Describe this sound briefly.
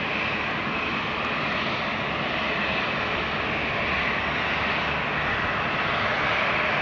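Boeing 737 jet engines running at taxi power, a loud steady whine and rumble.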